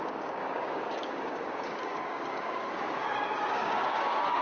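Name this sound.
crowd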